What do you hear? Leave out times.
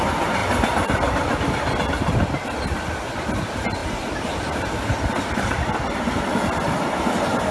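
Freight train of intermodal container and tank-container wagons rolling past, a steady rumble of steel wheels on the rails with a few sharp clacks over the rail joints.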